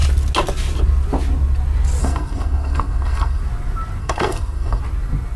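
Hard plastic toy vehicles knocking and clattering as they are handled and set into the bed of a large plastic toy dump truck, a few scattered clicks with the sharpest knock about four seconds in.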